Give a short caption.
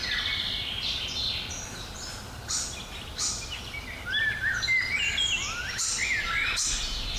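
Woodland birdsong: several songbirds singing and chirping at once in overlapping phrases.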